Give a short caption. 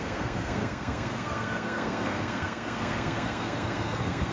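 Construction site noise: heavy machinery engines running steadily under a dense din.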